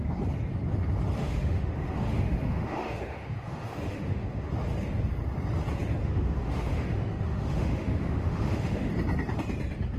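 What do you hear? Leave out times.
Double-stack intermodal freight cars rolling past at speed: a continuous rumble with the wheels clicking in a steady rhythm.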